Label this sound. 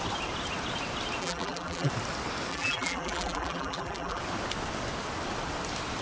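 rain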